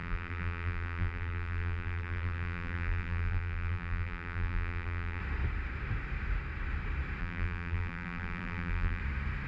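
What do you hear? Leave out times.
Motorcycle at steady riding speed: heavy wind rush on the microphone and road noise, with the engine's steady drone coming and going underneath.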